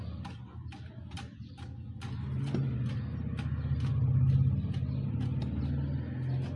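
Low engine or motor hum that swells louder around the middle and then eases off, with scattered sharp clicks or taps over it.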